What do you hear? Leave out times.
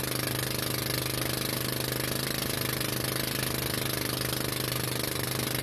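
Motorboat engine running steadily at a constant speed while towing a banana boat, its pitch and level unchanging.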